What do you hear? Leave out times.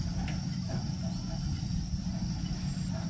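Steady high-pitched insect chirring, crickets or cicadas, over a low steady rumble.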